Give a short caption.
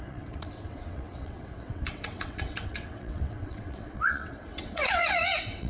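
Indian ringneck parakeet calling: a short falling chirp.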